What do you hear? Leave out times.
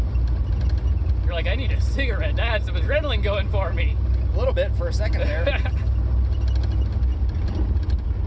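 Steady low rumble of a roofless Lincoln driving on a rough dirt road: engine, tyres and open-air wind noise together, unchanging throughout.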